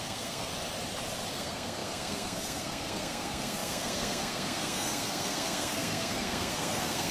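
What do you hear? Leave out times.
Rushing water of a waterfall and rocky river, a steady wash of noise growing gradually louder.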